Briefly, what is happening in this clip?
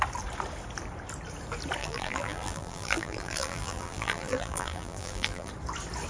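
Kayak paddle strokes in calm water: small, irregular splashes and drips off the paddle blades over a low steady rumble.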